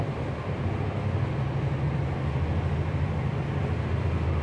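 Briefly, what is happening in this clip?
Cummins ISL9 diesel engine of a NABI transit bus with a ZF Ecolife six-speed automatic, heard from inside the moving bus.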